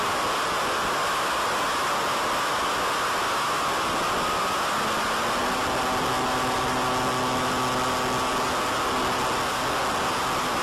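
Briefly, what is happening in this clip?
A BTE Delta Vortex flying wing's motor and propeller heard from on board in flight, under a loud steady rush of air and hiss.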